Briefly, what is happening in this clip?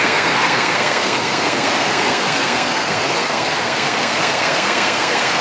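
Shallow river rushing and splashing over rocks and boulders in small rapids, a steady continuous rush of water.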